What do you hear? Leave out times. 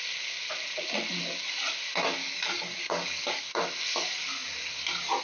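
Curdled-milk solids sizzling in hot oil in a metal karahi. A perforated steel spoon stirs and scrapes them against the pan.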